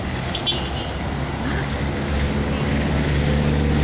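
Road traffic with a motor vehicle's engine running close by, its low hum growing louder over the second half. A brief sharp click comes about two-thirds of a second in.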